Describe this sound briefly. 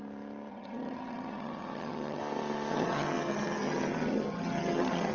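Engine of a 37% scale Ultimate aerobatic biplane RC model in flight.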